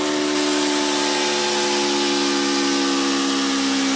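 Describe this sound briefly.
Kawasaki Z1000 inline-four with an IXIL exhaust on a roller dyno.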